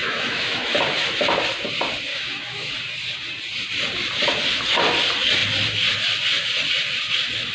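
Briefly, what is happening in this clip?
Whiteboard eraser rubbing across a whiteboard: a faint, continuous scratchy swish from repeated wiping strokes, with a few light knocks.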